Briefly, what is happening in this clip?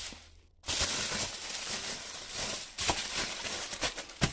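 Aluminium foil crinkling and crumpling as it is folded by hand around a rock sample.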